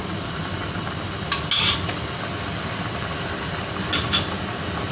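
A metal spoon clinks against a cast-iron pot and a bowl in two short bursts, about one and a half seconds in and again about four seconds in, while foam and kelp are skimmed from simmering beef-and-radish soup. A steady low rumble runs underneath.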